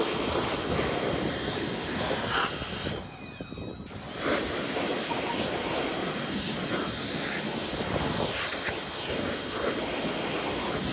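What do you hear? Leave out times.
Pressure washer spraying water onto a motorcycle to wash off surface dirt: a steady rush of spray with a faint high whine.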